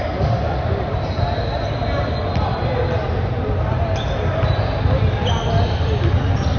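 Basketball game in a gym: a ball bouncing on the hardwood floor and short sneaker squeaks, over a steady din of indistinct voices echoing in the large hall. Sharper knocks and squeaks pick up near the end as play resumes.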